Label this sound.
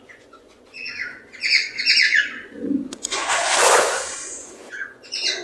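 cockatiel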